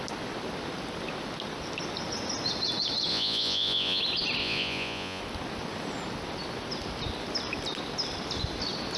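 A songbird singing a descending run of quick high notes for about three seconds, starting about one and a half seconds in, followed near the end by fainter, shorter phrases. Underneath is a faint steady hiss with a few soft ticks.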